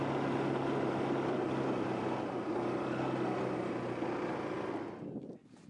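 CRUX rotary percussive drill running: a loud, steady mechanical whir with two low tones. The lower tone drops out about three and a half seconds in, and the sound fades away near the end.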